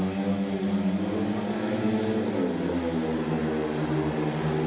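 Speedway bikes' 500 cc single-cylinder methanol engines running and being revved at the start gate, several engine notes overlapping and wavering in pitch, with a dip about two and a half seconds in.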